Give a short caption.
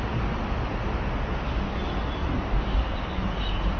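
Steady city traffic noise from a nearby road, with a heavy low rumble.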